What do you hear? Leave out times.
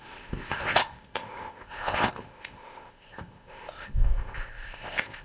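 Compressed air puffing out from under a palm held over the open cylinder bores of a small Hoglet model V-twin engine as its pistons are worked by hand, a compression test of freshly fitted O-ring piston rings that are sealing well.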